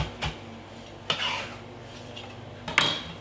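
Kitchen knife chopping coriander and parsley on a wooden cutting board: three quick chops, then two clattering knocks of knife and board, the louder one near the end.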